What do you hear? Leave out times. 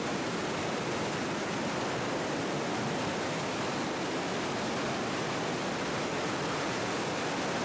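Flash-flood water rushing and churning around concrete pillars: a loud, steady rush of turbulent water with no let-up.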